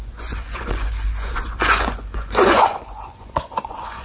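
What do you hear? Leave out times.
Plastic makeup containers, a pineapple-shaped lipstick tube and a pineapple-shaped compact, being handled: scattered clicks and taps with short scraping rustles.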